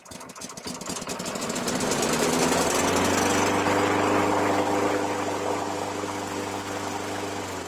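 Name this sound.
lawn mower engine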